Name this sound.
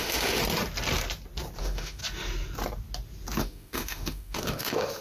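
plastic bag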